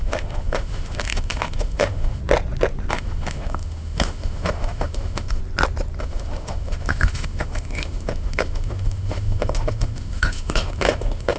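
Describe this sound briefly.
Close-up biting and chewing of dry Turkestan clay and chalk coated in paste: soft crunches and crisp crackles as the lumps break up in the mouth, continuous and irregular.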